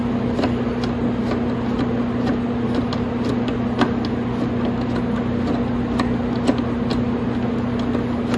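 Light, irregular ticking from a socket wrench loosening the last bolt on a motorcycle's headlight mount, over a steady background hum.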